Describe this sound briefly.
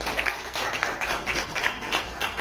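A small audience clapping.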